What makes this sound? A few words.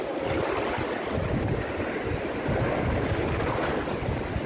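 waves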